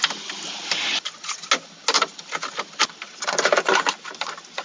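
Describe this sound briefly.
Hands working on plastic and metal parts in a car's engine bay: many short clicks, taps and rattles of parts and tools being handled, with busier clusters late on.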